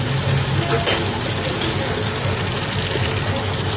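Pot of jollof rice simmering in its tomato and stock liquid under a glass lid: a faint steady sizzle over a low hum, with one sharp click about a second in.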